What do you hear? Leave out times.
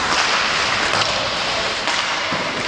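Ice hockey warmup shooting: irregular sharp cracks of sticks striking pucks and pucks hitting the goalie, boards and glass, over a steady scraping hiss of skates on the ice.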